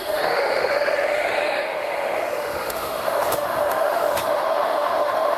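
Radio-controlled Volvo wheel loader running: a steady mechanical whine whose higher tone rises and then falls away, with a few sharp clicks about three and a half and four and a half seconds in.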